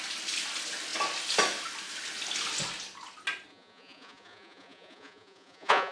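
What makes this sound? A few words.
spoon and bowl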